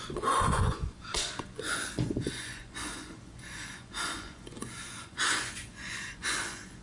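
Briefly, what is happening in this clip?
A man breathing hard and panting in short, uneven breaths right after fifty push-ups, winded from the exertion.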